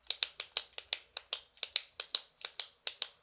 Sound effects > Objects / House appliances
A pen clicking at medium speed. Pens. Clicks. A stressed student. An annoyed office coworker. A focused doctor. Anything you want! You're welcome! :) Recorded on Zoom H6 and Rode Audio Technica Shotgun Mic.